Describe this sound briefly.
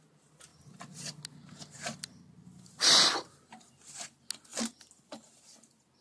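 Cloth towel rubbing and wiping over a lawnmower's plastic engine shroud and deck, with scattered handling clicks and knocks.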